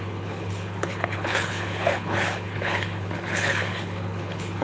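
A hand mixing flour with yogurt, eggs and water in a plastic tub: soft, irregular rustling of the mixture, with one sharp knock near the end.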